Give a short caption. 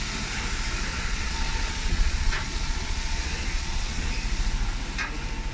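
Water jets of a DTW-241 drive-through wheel-washing machine spraying steadily onto a truck's tyres and underbody, a constant loud hiss, over the low rumble of the truck's engine.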